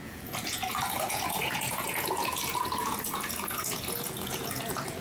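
Water pouring from a plastic bottle into a drinking glass, starting about half a second in and running steadily.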